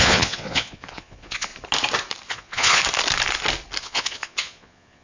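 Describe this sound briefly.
Plastic instant-noodle packaging crinkling and tearing as the bag is handled and ripped open by hand.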